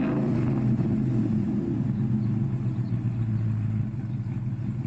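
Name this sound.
V8 engine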